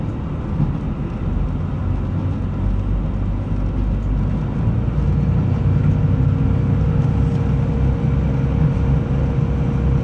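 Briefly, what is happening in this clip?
Interior sound of a KiHa 75 diesel multiple unit running on the line: diesel engine drone and steady wheel-on-rail rumble.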